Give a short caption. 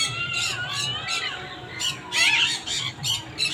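Parrots squawking and chattering.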